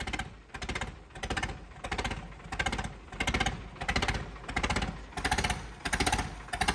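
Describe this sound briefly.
Sonalika DI 35 tractor's diesel engine running loud and steady, held at constant revs for a rear-tyre burnout.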